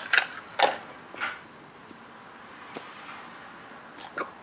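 A few short breathy mouth sounds, then faint small clicks from handling a lipstick tube.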